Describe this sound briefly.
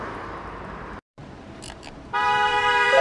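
Deep engine rumble revving up in pitch.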